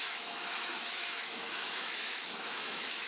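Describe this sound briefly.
Heidelberg Speedmaster 102 SP six-colour sheetfed offset press running: a loud, steady mechanical din with a high hiss over it.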